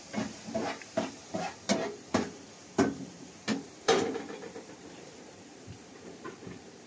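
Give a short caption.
Metal utensil clinking, knocking and scraping against pots and a frying pan as food is stirred on a gas stove, over a faint sizzle of frying.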